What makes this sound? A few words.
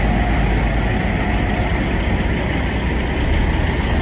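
truck engine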